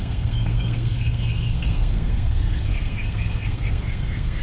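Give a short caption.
Wild birds calling.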